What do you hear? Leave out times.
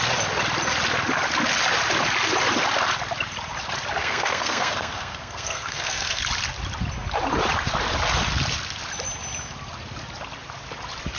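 Water splashing and trickling in irregular surges as cattle are washed.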